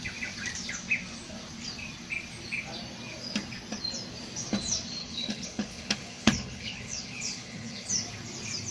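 Rooster's beak tapping on window glass as it pecks at its own reflection: a few sharp taps, the loudest about six seconds in. Small birds chirp throughout.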